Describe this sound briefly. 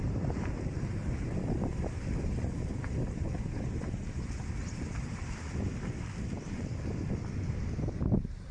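Car driving along a dirt road: a steady low rumble of tyres and engine, with wind buffeting the microphone at the side window.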